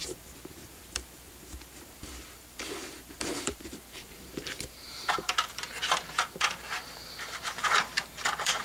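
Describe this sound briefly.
Irregular plastic clicks, taps and short scraping rustles from hands working on a laser printer's drum-unit drawer, pulling off the orange protective tape and packing pieces.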